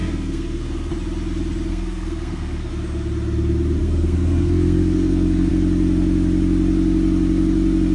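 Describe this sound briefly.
A 2007 Mazda MX-5 Miata's 2.0-litre four-cylinder, heard at the tailpipes through a Goodwin Racing Super-Q stainless steel exhaust.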